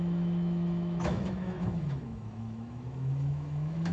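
Mack Granite rear-loader garbage truck with a Leach body running its hydraulic packer: the diesel engine runs steadily at raised revs for the hydraulics, a sharp clank comes about a second in, the engine's pitch sags and then climbs back, and another clank follows near the end.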